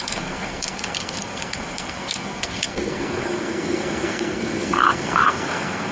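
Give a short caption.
Scattered clicks and light rustling from a small tent being pitched on grass, over a steady outdoor hiss.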